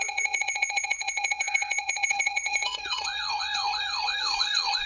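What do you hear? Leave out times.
NOAA weather radio alarm sounding for a tornado warning: a loud, steady, rapidly pulsing high tone.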